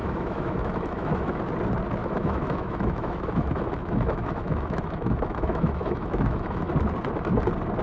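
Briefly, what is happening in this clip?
Heavy rain and pea-size hail pelting a vehicle's roof and windshield: a dense patter of small hits over a steady rush.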